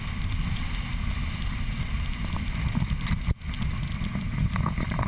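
Rushing wind buffeting a camera microphone mounted on a towed inflatable tube, with water hissing under the tube as it is pulled at speed. The sound cuts out for an instant about three seconds in.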